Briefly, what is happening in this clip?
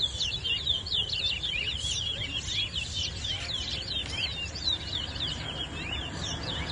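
Caged towa-towa (chestnut-bellied seed finch) singing a fast, almost unbroken run of short high chirps and twitters, over a low wind rumble.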